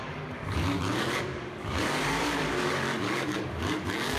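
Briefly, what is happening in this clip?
Grave Digger monster truck's supercharged V8 engine revving hard over and over, pitch climbing and dropping with each burst of throttle, as the truck drives, wheelies and jumps on the arena dirt.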